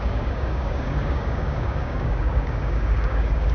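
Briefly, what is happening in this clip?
Steady low rumble of idling buses and road traffic under the general hubbub of a large outdoor crowd.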